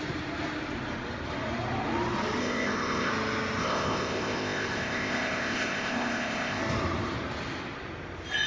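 Horizontal corn-cob baling press and its feed conveyor running with a steady mechanical hum. About one and a half seconds in, a whine rises and then holds steady for about five seconds before cutting off. Near the end there is a brief, sharp high squeal.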